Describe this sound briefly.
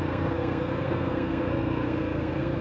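Honda CRF230 dirt bike's single-cylinder four-stroke engine running at low, steady throttle.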